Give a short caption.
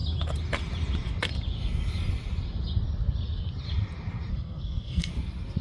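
Outdoor ambience: a steady low rumble with a few sharp clicks.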